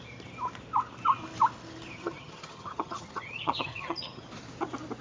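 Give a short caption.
Backyard chickens clucking and a turkey calling: scattered short clucks and higher calls.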